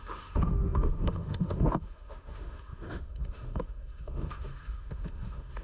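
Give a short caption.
Water sloshing and splashing around a person moving through shallow water, over a steady low rumble of wind and handling noise on the camera's microphone.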